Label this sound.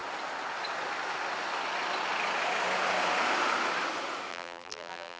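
car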